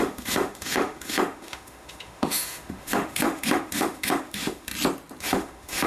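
Chef's knife slicing an onion into thin strips on a plastic cutting board: a steady run of knocks, about two to three a second, with a short pause about one and a half seconds in before the cutting resumes.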